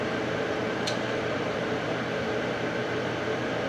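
Steady background hiss with a faint hum, the room tone of a small room, and a faint click about a second in.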